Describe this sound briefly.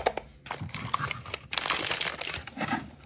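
Plastic toy capsules being handled and opened.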